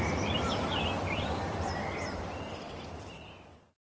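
Outdoor ambience of small birds chirping over a low steady rumble, fading out to silence near the end.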